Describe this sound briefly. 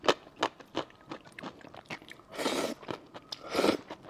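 Close-miked eating of noodles in soup: about seven long, loud slurps as mouthfuls of noodles are sucked in, with wet chewing and mouth clicks between them.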